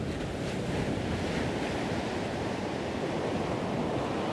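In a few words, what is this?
wind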